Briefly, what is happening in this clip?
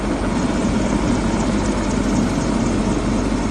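Bell 407GXi helicopter's turboshaft engine and rotor running on the ground.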